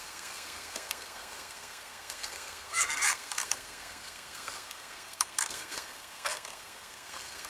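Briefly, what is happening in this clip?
Plastic reach-and-grab pickup tool clicking and creaking several times as its jaws are worked, over a steady background hiss.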